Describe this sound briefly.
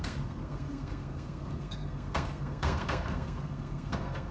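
Steady low hum with a few short knocks and clicks.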